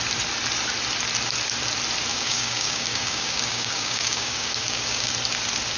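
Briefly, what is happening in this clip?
Onion pakoda (batter-coated onion slices) deep-frying in hot oil: a steady sizzle with many small scattered pops and crackles.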